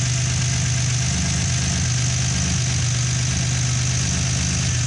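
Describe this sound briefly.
Turbocharged race-car engine idling steadily, close up under the hood, with a slightly uneven low note and a steady high hiss, warming up after a cold start.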